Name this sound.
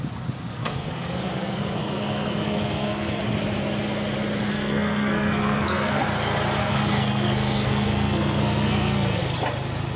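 insects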